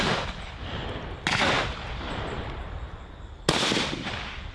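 Three shotgun shots: one at the start, one about a second and a half later, and a third, the sharpest, about two seconds after that. Each trails off in a short echo.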